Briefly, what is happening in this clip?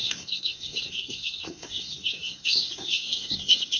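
A flock of young chicks, a few weeks old and half-feathered, peeping nonstop: many short, high chirps overlapping one another.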